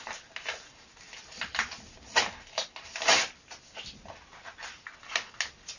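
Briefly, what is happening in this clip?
Paper and cardboard rustling with many small clicks and knocks as the parts of a flat-pack cube shelf and a paper packet of its fittings are handled.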